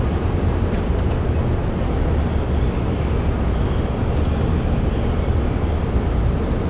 W York St, Savannah, GA, USA - In Front of a Basement
This was a recording of an outdoor sitting area outside of a basement in Savanna, GA. This was a (nearly) 200-year-old house, complete with multiple stories and a basement. I don't exactly remember, but I believe the house number was 311 (I could be mistaken). The owners of this house regularly rent it out to people staying temporarily, and I was here for a family event on two 98-degree days in spring. The specific place where this was captured was also filled with various pieces of large, noisy outdoor equipment, mostly AC vents. This recording captured the general soundscape of the area, which included some typical urban sounds, some scattered noises in the background, and, of course, the aforementioned fans. The door also opened multiple times (thankfully people were quiet!), and towards the end of the recording you can hear a couple of children and an adult trying to get my attention from the nearby overhead balcony.